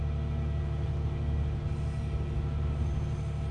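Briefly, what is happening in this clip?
Diesel railcar engine running under way, heard from the front of the train.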